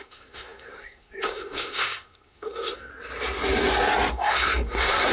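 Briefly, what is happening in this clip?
A small metal hand tool scraping and rubbing along the barrel channel of a wooden rifle stock, working loose chips of glass-fibre bedding compound, in a long run of strokes. After the scraping stops, a few separate light taps and clicks follow.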